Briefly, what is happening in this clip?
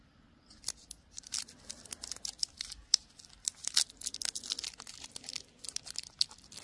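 A plastic gum wrapper crinkling and tearing in many small crackles as it is opened.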